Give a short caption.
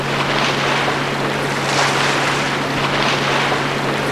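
Steady low drone of an inland cargo barge's diesel engine carrying across a river, under a rushing of wind and lapping water that swells now and then.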